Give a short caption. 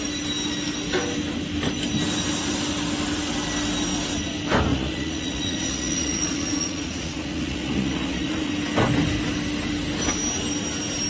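Automatic aluminium window-profile cutting centre running: a steady machine hum, broken by several sharp knocks.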